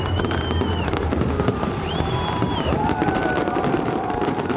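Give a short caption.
Fireworks display: a dense, continuous crackling of bursting aerial shells, with a low rumble underneath.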